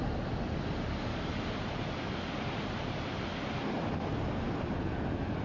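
Surf breaking and washing up onto a sandy beach, a steady rushing noise.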